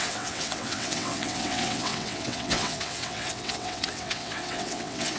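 Dog-drawn Chalo sulky rolling along a dirt trail behind a trotting Chinook: a steady rough rolling noise from the wheels with many scattered clicks and ticks.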